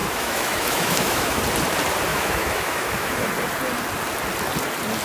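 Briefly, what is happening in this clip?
Shallow surf foaming and washing over wet sand at the water's edge, a steady hiss.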